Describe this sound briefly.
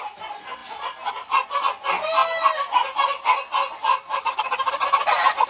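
Chickens clucking, a busy run of short repeated clucks and a few drawn-out calls.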